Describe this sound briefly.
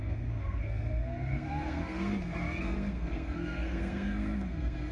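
Lancia Delta Integrale Group A rally car's turbocharged four-cylinder engine heard onboard, pulling hard at high revs on a special stage.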